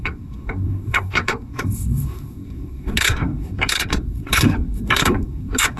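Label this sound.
ratchet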